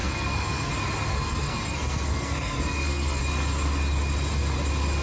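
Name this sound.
street ambience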